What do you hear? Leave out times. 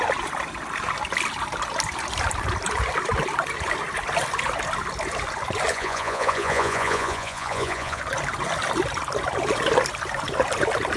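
Water trickling steadily in the pool's edge overflow gutter beneath the plastic grating, with a few brief clicks.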